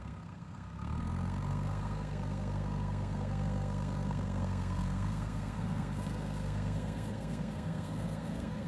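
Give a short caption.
JCB backhoe loader's diesel engine running as it works the backhoe arm.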